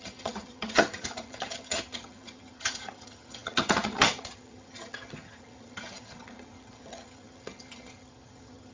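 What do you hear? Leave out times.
Clicks and rattles of small plastic parts as a CD changer's belt-driven drive assembly is handled and a substitute rubber belt is fitted.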